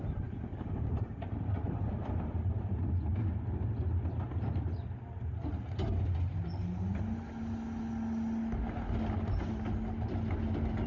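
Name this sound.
garbage truck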